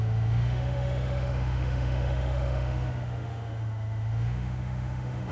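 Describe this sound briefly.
Tractor engine running with a steady low chug. It is the sound given to a toy tractor pulling a loaded trolley through mud.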